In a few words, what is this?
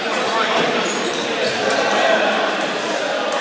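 gym crowd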